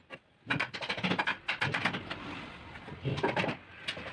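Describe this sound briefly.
Wooden boards and a steel square being handled on a workbench: irregular knocks, clicks and scrapes.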